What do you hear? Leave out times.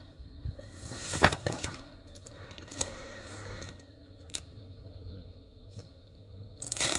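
A vinyl rim-stripe decal and its paper backing being handled and peeled apart.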